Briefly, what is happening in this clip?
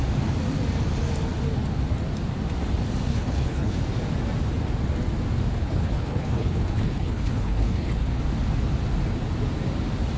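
Steady traffic noise on a wet city street, a continuous hiss of tyres on rain-soaked pavement.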